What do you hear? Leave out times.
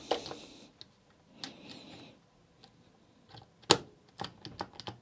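Scattered sharp metal clicks and taps as a hex bit in a bit holder is handled and pushed into the freshly reassembled quick-release chuck of a Makita DTD156 cordless impact driver, testing that the chuck takes the bit.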